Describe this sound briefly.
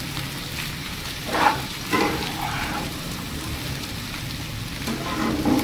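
Flattened rice (chira) and vegetables sizzling in a frying pan as they are stirred and tossed with a spatula, the spatula scraping and knocking against the pan at irregular intervals.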